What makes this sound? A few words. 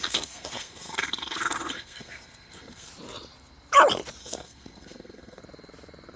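dog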